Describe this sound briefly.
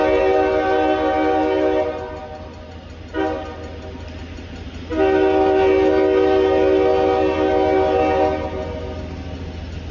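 Locomotive horn sounding for a level crossing in three blasts: a long one, a short one and a long one. A low rumble runs underneath from the approaching train.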